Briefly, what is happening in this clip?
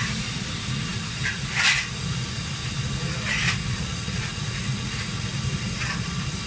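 Fish frying in a large karahi of hot oil: a steady sizzling hiss over a continuous low rumble, with scattered sharp clinks of a metal utensil against the pan.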